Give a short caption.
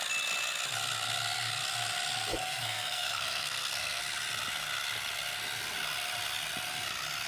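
Small electric motor and gearbox of a homemade model tractor whirring steadily as it pulls a disc harrow through sand.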